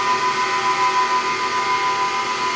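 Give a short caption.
Belt-driven, water-cooled circular stone saw running: a steady whine with several held tones.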